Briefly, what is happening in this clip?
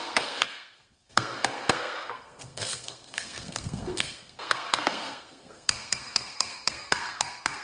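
Hammer knocking apart a wooden epoxy-pour form to free a cured epoxy tabletop, in quick runs of sharp taps and knocks.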